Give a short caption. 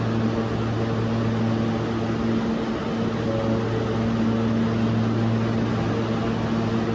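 Steady electric hum of a standing R160 subway train, its air-conditioning and auxiliary equipment running, with a low drone and a few steady tones over a hiss.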